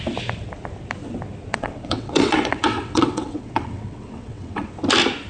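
Screwdriver and small plastic parts clicking and tapping inside a plastic coffee-machine housing. There is a quick run of clicks about two and a half seconds in, and a short scrape near the end.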